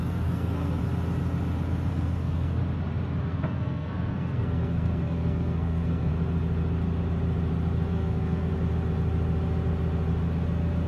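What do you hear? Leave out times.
Caterpillar 330CL excavator's C-9 diesel engine running steadily as the boom and stick are worked hydraulically, its note shifting a little at several points as the load changes.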